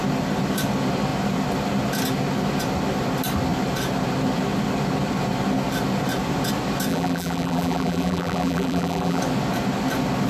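Steady low background hum with faint, irregular light ticks and scratches of a small paintbrush working on slate.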